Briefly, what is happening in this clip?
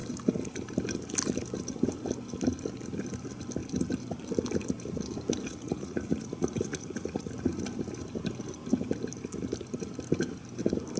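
A pot of milky chicken fricassee broth with carrots boiling hard, a steady crackle of bubbling and popping while it is stirred with a silicone spoon. The heat is too high: the pot is boiling vigorously.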